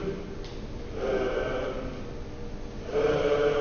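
Recorded choir chanting in short phrases that come about every two seconds, with quieter gaps between them.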